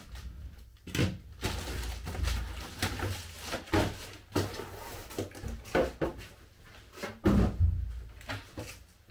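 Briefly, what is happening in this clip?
Handling noises of an RC car being unpacked from its cardboard box: irregular taps, clicks and rustling.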